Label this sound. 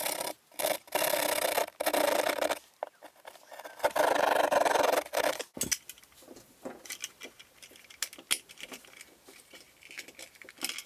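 drywall saw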